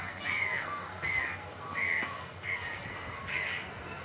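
A crow cawing in a rapid, regular series of short calls, about two a second.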